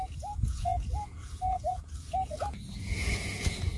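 Minelab Equinox metal detector giving its target tone as the coil is swept back and forth over a buried target: about five short, faint beeps in the first three seconds, each a steady tone that jumps up in pitch at its end. Faint low rustling follows.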